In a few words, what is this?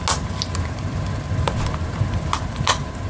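plastic packaging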